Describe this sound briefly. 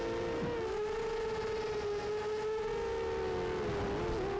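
Whine of a small FPV quadcopter's four Sunnysky 2204 2300KV brushless motors spinning Gemfan 6045 propellers, heard through the onboard camera's microphone as a steady high hum of several close pitches.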